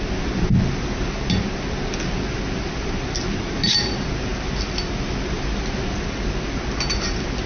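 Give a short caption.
A few faint, small metallic clicks and taps as a steel shotgun receiver and its parts are handled.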